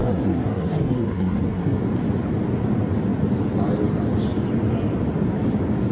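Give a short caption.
Steady low rumble of room tone with no distinct events.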